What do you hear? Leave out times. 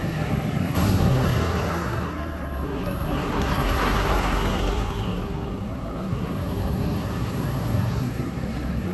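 Motor vehicle engines and road traffic running, in several spliced segments that change abruptly at the cuts.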